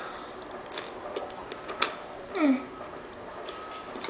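Close-miked chewing and lip-smacking on a big mouthful of lasagna: wet mouth clicks, the sharpest about two seconds in, followed by a short falling vocal sound.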